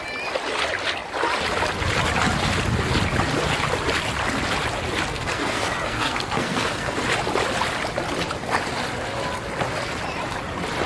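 Wind buffeting the microphone, a low rumble that comes in about a second in, over gently lapping shallow water.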